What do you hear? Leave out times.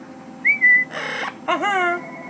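A parrot whistling and squawking.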